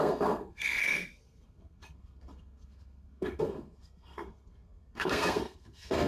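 Wooden blocks knocking and clattering against a concrete floor and a steel motorcycle jack as they are set in place under the bike: about half a dozen separate knocks with short pauses between.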